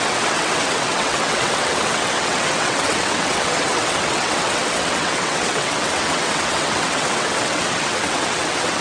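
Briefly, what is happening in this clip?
Waterfall cascading over rocks into a pool: a steady, unbroken rush of falling water.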